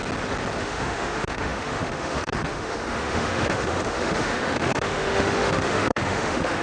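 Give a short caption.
Dirt bike engine running under way, its pitch rising and falling with the throttle, under heavy wind noise on the microphone.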